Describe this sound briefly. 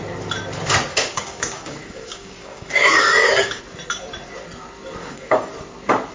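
Spoons clinking and scraping against cereal bowls as cornflakes are eaten, a scattering of sharp clicks.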